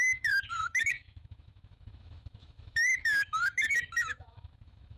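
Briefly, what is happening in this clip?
Caged orange-headed thrush singing.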